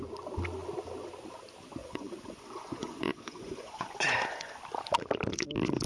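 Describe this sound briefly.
Pool water sloshing, gurgling and splashing around a waterproof camera held at and under the surface, muffled.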